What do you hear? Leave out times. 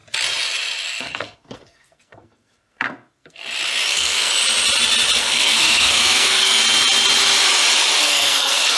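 Corded electric drill spinning a brass wire wheel brush against the plastic spokes and hub of an old steering wheel, scuffing the cracked areas clean to prepare them for epoxy.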